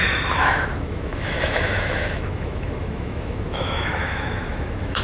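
A woman breathing softly: three faint exhales, then a single sharp click near the end.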